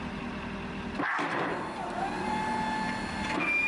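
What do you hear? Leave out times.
Snowplow hydraulic pump whining in several short runs over the Ford F-550's engine idling steadily. Each run is a whine that rises in pitch.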